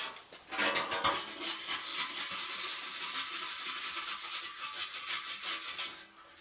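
Hand wire brush scrubbing a metal part in rapid back-and-forth strokes: a harsh, fast scraping that starts about half a second in and stops shortly before the end.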